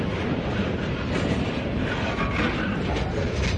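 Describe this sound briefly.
Freight train cars rolling past close by: a steady rumble of steel wheels on rail with a rapid clickety-clack over the rail joints.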